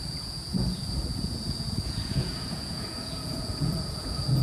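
Insects droning in a steady, high-pitched chorus over a low, uneven rumble that grows louder near the end.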